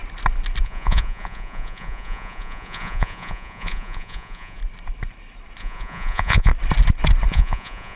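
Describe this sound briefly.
Downhill mountain bike ridden fast over a rough, dry dirt trail: tyres running over dirt and rocks and the bike rattling, with many sharp knocks over a steady low rumble of wind on the microphone.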